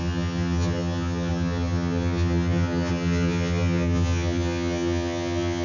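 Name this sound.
crane engine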